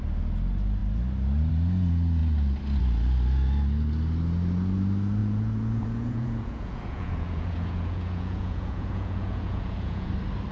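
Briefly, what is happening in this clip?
Traffic on a busy city avenue: a steady wash of passing cars.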